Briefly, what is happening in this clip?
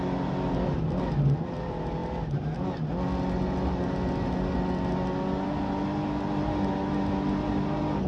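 In-car sound of a Skoda Favorit Group A rally car's four-cylinder engine running hard at high revs on a rally stage, its pitch climbing slowly as the car gathers speed.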